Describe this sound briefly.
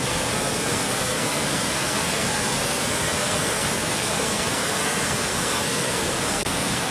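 Rushing water of a river cascade pouring over stepped rock ledges, a steady hiss of falling water.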